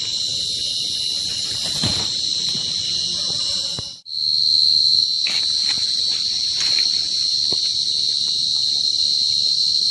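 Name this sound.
cricket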